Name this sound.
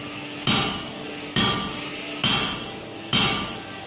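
hammer on anvil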